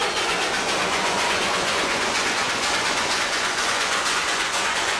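A fast, even rattling clatter of many sharp strikes a second that keeps on without a break.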